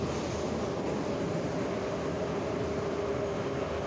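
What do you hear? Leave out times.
Metro train running at speed, heard from inside the passenger car: a steady, loud rumble of wheels and running gear with a steady hum over it.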